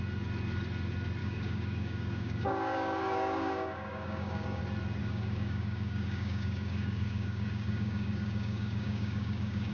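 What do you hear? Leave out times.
Union Pacific GE C45ACCTe diesel locomotives sound a multi-tone air horn in the grade-crossing pattern: long, long, short.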